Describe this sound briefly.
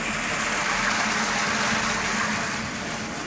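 A stream of effluent gushing from a pipe into a treatment tank and splashing into the foaming water below.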